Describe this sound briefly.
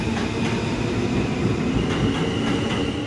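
R160 subway train pulling out of the station and picking up speed: a steady rumble of wheels on rail, with the propulsion's whine stepping up in pitch as it accelerates.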